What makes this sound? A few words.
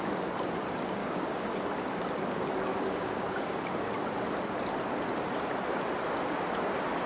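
water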